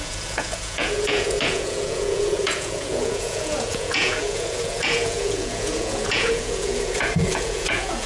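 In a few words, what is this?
knife chopping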